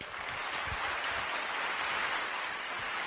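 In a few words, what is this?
applause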